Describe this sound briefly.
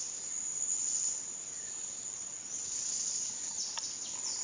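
A steady, high-pitched insect drone.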